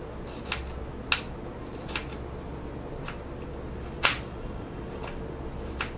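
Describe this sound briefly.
Kitchen knife chopping a red onion on a wooden cutting board.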